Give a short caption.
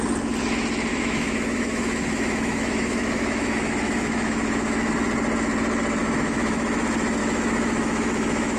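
BJR F 3800 compact tractor's Lombardini 5LD-825-2 two-cylinder air-cooled diesel running steadily while towing a box scraper that grades a dirt track.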